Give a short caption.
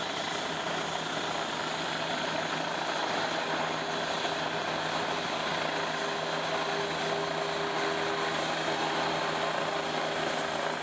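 Air ambulance helicopter flying low overhead as it comes in to land.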